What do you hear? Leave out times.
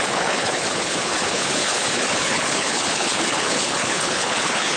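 Small dragon-style kids' roller coaster train running past on its steel track, a steady loud noise of wheels rolling on the rails.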